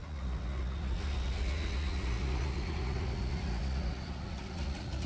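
A large motor vehicle driving past: a low engine rumble that swells over the first couple of seconds and eases off near the end.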